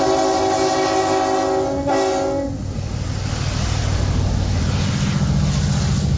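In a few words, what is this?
freight train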